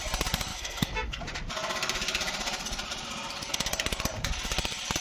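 Rapid run of hammer taps on a scooter's steel body panel, metal on metal, with a metal bar held behind as a dolly: hand dent removal.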